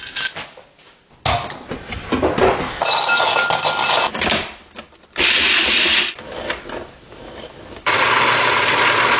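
A run of separate kitchen sounds: pine nuts pattering into a skillet, then glassy clinking of ice cubes dropped into a glass bowl, with a ringing note. A louder rush of clatter follows, and a steady noise starts about seven and a half seconds in.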